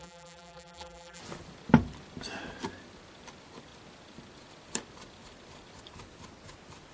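Small scattered clicks of a screwdriver working slotted screws into a Biax power scraper's head. The scraper is handled on a wooden bench, with one sharp knock about two seconds in and a few lighter clicks after.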